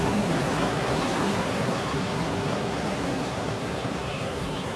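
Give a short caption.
Pacific Ocean surf breaking and washing up a sandy beach: a steady, even rush of waves and foam.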